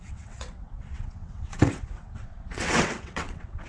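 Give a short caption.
A monkfish being gutted by hand on a plywood board.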